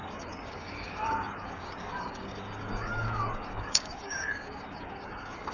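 Birds giving several short calls, one of them a rising-and-falling call about two and a half seconds in. Over them a gust of wind rumbles on the microphone for about a second, and there is a sharp click near the end.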